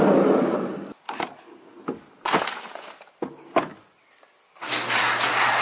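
Fishing rods and reels being laid into a pickup truck bed: rustling and a series of sharp knocks and clatter. Near the end the truck's door handle is pulled and the door is worked, with a steady low hum underneath.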